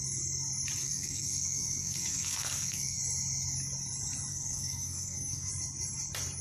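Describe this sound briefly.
Night insect chorus.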